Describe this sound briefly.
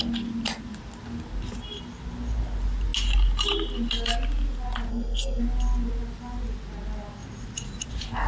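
Soft, scattered clicks and taps of a small white Smok vape box mod being handled and turned in the hands.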